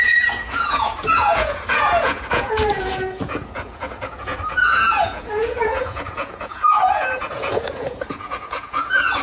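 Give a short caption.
Large American Bully dog giving high, excited whines in repeated bursts of falling calls while tugging at a towel, with short knocks and clicks throughout.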